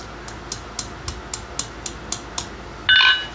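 Hand hammer tapping nail stock on a steel anvil, about ten light blows at roughly four a second while forging a nail. Near the end comes one loud clang of steel on the anvil face that rings on briefly.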